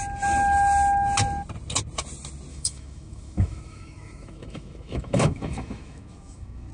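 A car's power window motor whines steadily and stops with a click about one and a half seconds in. Scattered clicks and light knocks follow.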